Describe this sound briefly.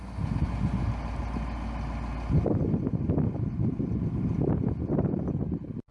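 Detroit Diesel 8.2L V8 diesel engine of a 1985 Ford F800 truck running steadily.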